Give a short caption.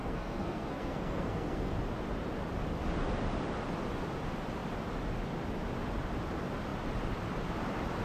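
Mediterranean surf breaking and washing ashore in a steady wash of noise, with wind rumbling on the microphone.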